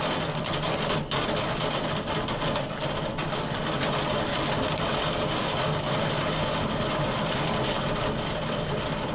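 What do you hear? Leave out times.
Hail and rain drumming on a window: a dense, rapid patter of small impacts over a steady rush that keeps up throughout.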